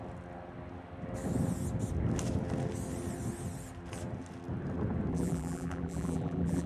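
Aerosol spray-paint can hissing in a series of bursts, some short puffs and some held for about a second, as paint goes onto the metal side of a freight car. A steady low hum runs underneath.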